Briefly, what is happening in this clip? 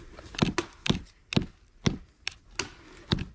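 Folding pruning saw cutting through a dead log in rapid back-and-forth strokes.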